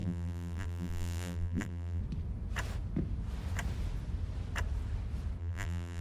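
A clock ticking faintly and steadily, about one tick a second, over a low room hum.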